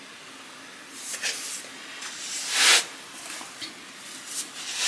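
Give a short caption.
Hands working soft raisin bread dough on a floured wooden board: quiet, irregular rubbing, pressing and patting.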